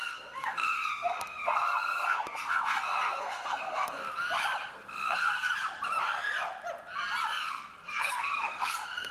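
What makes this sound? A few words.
chimpanzee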